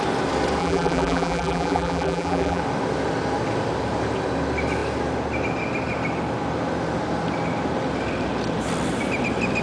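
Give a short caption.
Steady traffic rumble from road vehicles.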